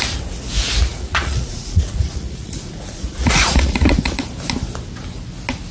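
Light rustling and scattered clicks, like something being handled, with a cluster of them a little past halfway, over a low rumble.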